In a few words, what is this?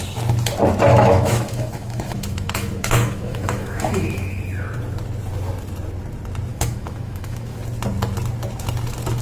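grill rack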